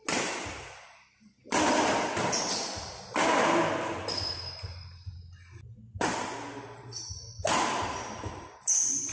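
Badminton rackets striking a shuttlecock in a rally: about six sharp hits roughly one and a half seconds apart, each echoing in a large hall. Short high shoe squeaks on the court come between the hits.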